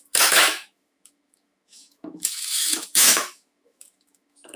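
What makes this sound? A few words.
electric screwdriver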